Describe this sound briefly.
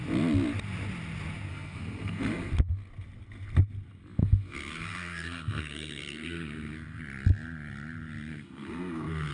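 Motocross bike engine revving up and down again and again as it is ridden hard.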